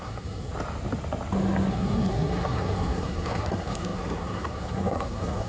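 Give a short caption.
Yellow Perodua Myvi hatchback on a gravel track.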